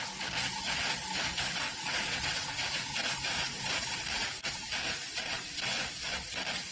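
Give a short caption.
Alcohol-fired Whizzer toy steam turbine running: steam hisses steadily from the small jet tube on the boiler cap onto the turbine wheel, with a fine, irregular sputtering pulse.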